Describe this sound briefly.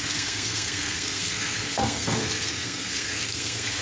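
Sliced onions sizzling steadily in hot oil in a frying pan, stirred with a spatula, with a few light knocks of the spatula against the pan.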